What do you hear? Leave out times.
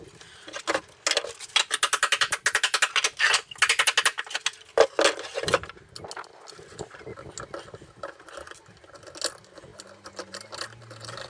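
Dense, rapid clicking, tapping and rattling of metal parts, wires and hand tools as an old sinusoidal electrotherapy unit's wooden box and steel chassis are taken apart.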